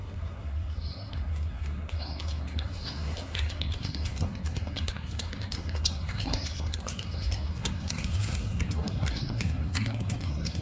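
A dog eating hungrily: quick chewing with many small irregular clicks and taps.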